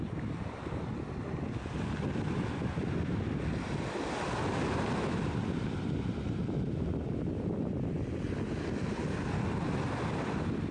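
Small waves breaking and washing up a sandy beach, the hiss of the surf swelling a couple of times, over a steady low rumble of wind on the microphone.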